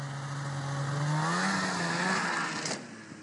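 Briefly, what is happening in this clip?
Ski-Doo snowmobiles' 600 cc two-stroke engines revving hard as the sleds run at and go over a jump, across several short clips.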